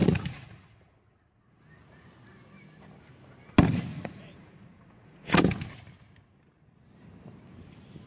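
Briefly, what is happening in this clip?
Aerial fireworks from finale cakes bursting overhead.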